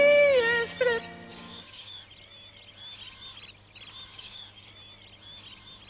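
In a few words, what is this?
singing, bird chirps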